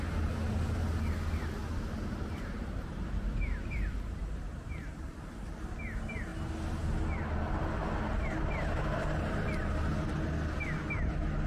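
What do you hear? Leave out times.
Pedestrian crossing signal chirping.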